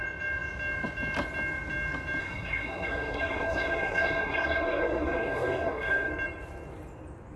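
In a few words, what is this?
train horn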